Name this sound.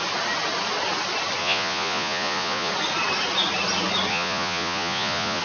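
mangrove robin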